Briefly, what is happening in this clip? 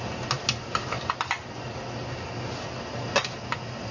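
Pot of potato and vegetable soup simmering on a gas stove: small irregular pops and ticks of bubbles breaking, some in quick clusters, over a steady low hum.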